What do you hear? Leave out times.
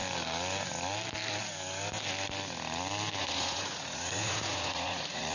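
Backpack brush cutter's small petrol engine cutting tall overgrown grass.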